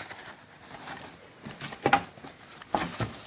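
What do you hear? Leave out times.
Cardboard box flaps and plastic packing wrap being handled, crinkling and rustling in irregular bursts, with a few sharper crackles.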